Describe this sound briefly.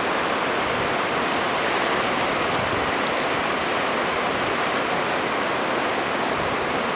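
Flooded river in spate: the steady, even rush of fast, turbulent brown water.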